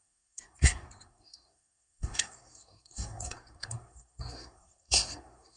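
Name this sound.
scissors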